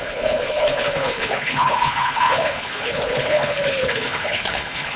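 A dove cooing: two long notes that each slide downward, over a steady hiss.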